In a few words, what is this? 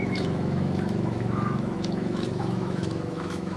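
rooster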